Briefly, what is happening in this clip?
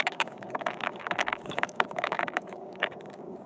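Scattered metal clinks and scrapes of tools and bolts being worked at a clutch pedal bracket and master cylinder.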